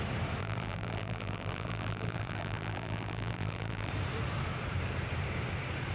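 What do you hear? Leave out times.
Air Baltic Boeing 737's jet engines running on the runway as the airliner lines up for takeoff, a steady noise with most of its weight low down.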